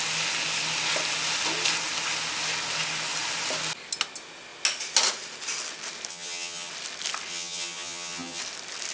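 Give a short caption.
Food frying in hot oil, a steady sizzle and crackle.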